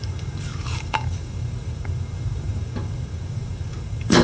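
Spring-loaded solder sucker (desoldering pump) firing with one sharp snap near the end, after a few faint small clicks, over a steady low hum.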